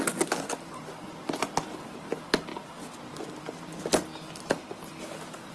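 Packing tape being picked at and peeled off a cardboard carton, then slit with a knife and the box flaps pulled open: a string of irregular crackles, rips and taps over a faint steady hum.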